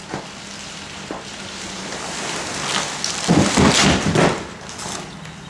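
Plastic wrapping crinkling and a cardboard box scraping and knocking as a new car radiator is pulled out of its packaging, with a burst of loud rustling and knocks a little past halfway through.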